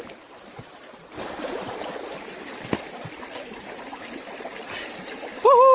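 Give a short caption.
A shallow mountain stream trickling and gurgling over rocks between ice shelves.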